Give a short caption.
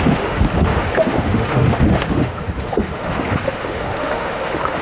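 Rowboat oars dipping and pulling through calm seawater, with splashing and lapping of water around the hull and shoreline rocks and scattered small clicks and knocks. The water sound swells now and then.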